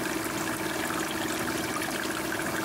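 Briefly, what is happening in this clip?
Petmate Infinity Elite pet water fountain running: water trickling steadily over the bowl, with a steady low electric pump hum underneath.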